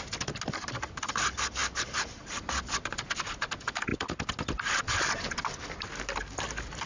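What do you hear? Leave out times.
A metal trowel scraping and smoothing wet cement mortar in quick, repeated strokes.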